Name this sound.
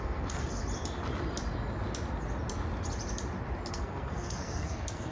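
bird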